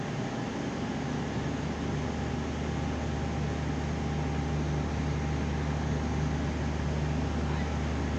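Steady low machine hum under an even rushing noise, unchanging throughout.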